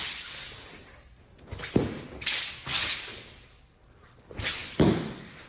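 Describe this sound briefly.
A Shaolin dao broadsword swung hard through the air in a form: a series of sharp swishes from the blade and its sash, about eight in all.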